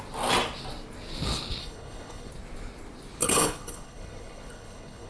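A hot Bundt cake pan being handled and turned over: two soft brushing shuffles, then one sharp clatter of the pan set down hard about three seconds in.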